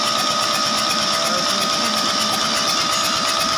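Kubota D950 three-cylinder diesel being turned over by its electric starter, with a steady whine and a fast even chatter. It cranks without firing, the sign of no fuel being injected, and the starter is cut off about three and a half seconds in.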